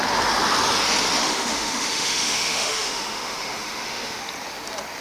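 Street traffic noise: a passing car's tyre hiss, swelling in the first second and easing off after about three seconds.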